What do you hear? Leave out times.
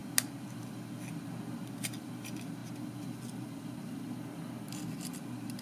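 A few small, sharp clicks of needle-nose pliers and a thin wire stabilizer working against a plastic laptop spacebar keycap as the wire is taken out.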